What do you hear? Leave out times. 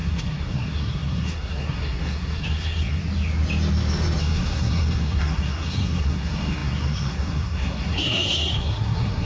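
Birds chirping here and there over a steady low rumble.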